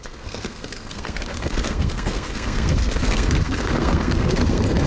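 Mountain bike rolling over a leaf-covered forest trail: tyres crackling through fallen leaves with many small clicks and rattles, under a low wind rumble on the microphone. It gets louder over the first two or three seconds.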